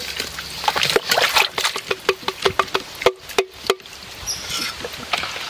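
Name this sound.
spoon stirring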